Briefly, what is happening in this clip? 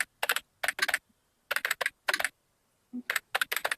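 Computer keyboard typing: quick runs of keystrokes broken by short pauses.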